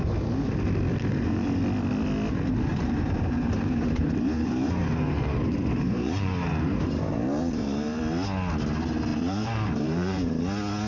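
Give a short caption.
Fantic XE 300 two-stroke enduro motorcycle engine being ridden hard off-road, its revs rising and falling continuously with throttle changes and gear shifts.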